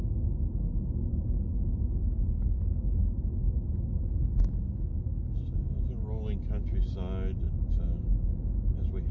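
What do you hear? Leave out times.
Steady low rumble of road noise inside a moving car's cabin while it drives along at an even speed.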